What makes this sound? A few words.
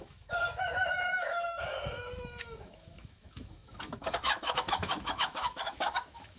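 chicken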